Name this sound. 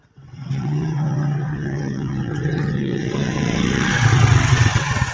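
engine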